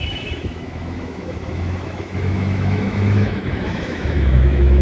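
Street traffic: motor vehicle engines running as cars pass, with an engine drone that grows louder about four seconds in.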